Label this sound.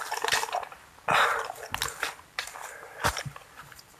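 handling noise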